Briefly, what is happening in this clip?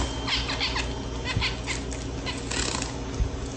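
Zebra finches calling.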